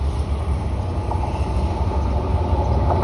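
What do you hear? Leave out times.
D19E diesel-electric locomotive approaching along the track, its engine rumble growing steadily louder as it nears.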